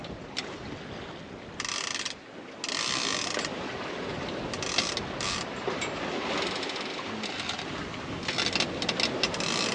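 Fishing reel's ratchet clicker buzzing in several short runs, each about half a second to a second long, with a faster patch of ticks near the end, over a steady rush of wind and water along the hull.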